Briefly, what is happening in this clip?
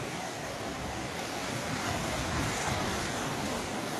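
Sea surf washing in over a rocky shore, with wind on the microphone.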